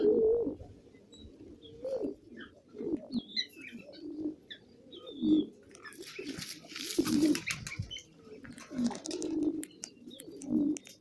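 Pigeons cooing, with low coos repeating every second or two, and faint higher chirps between them. A short burst of noise comes about six and a half seconds in.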